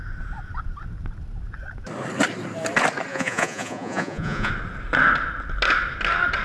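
Skateboard riding and tricks: wheels rolling, with a series of sharp clacks and landings from the board, the loudest about two and a half seconds in and more near the end.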